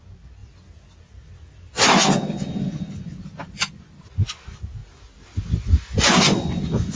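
Two shots from a suppressed air rifle, about four seconds apart, each with a short trailing tail, and a few light clicks of the action between them.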